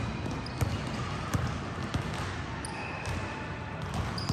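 Basketballs bouncing on a gym floor: sharp thuds, roughly one every half second to second, over a steady background noise. Short high squeaks come in a little after halfway and again near the end.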